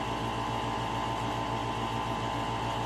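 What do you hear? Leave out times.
A steady machine hum, like a running fan, with a constant tone in it and no change in level.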